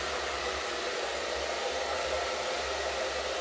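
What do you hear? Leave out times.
Handheld hair dryer blowing steadily, used to push wet acrylic paint across a canvas in a Dutch pour.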